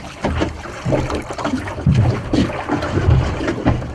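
A hooked conger eel splashing at the surface beside a small boat as it is lifted in on the trace, with water slapping the hull. Irregular knocks throughout, the loudest two dull thumps about two and three seconds in.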